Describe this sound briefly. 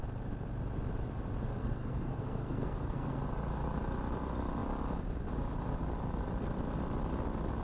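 Brand-new 2024 Harley-Davidson Low Rider ST's stock-exhaust Milwaukee-Eight 117 V-twin accelerating hard up through the gears, heard from the rider's seat. The engine pitch climbs, falls back at each of several upshifts and climbs again, under steady wind rush on the microphone.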